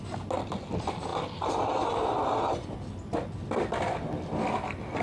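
Skateboard on a low metal flatbar: sharp clacks of the board, then about a second of grinding scrape along the rail, then more hard clacks as the board hits the ground and flips up.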